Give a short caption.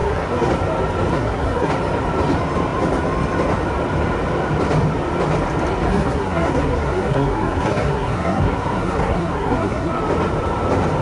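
Chichibu Railway electric train running along the track, heard from inside the car just behind the driver's cab: a steady rumble of wheels on rails with a steady whine and occasional clicks.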